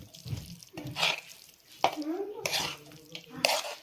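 A metal spoon scraping thick okra curry out of a metal pan onto a steel platter, in three scrapes.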